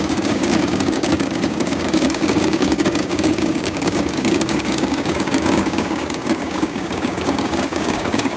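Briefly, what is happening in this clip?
Heavy rain pelting a camper van, heard from inside the van.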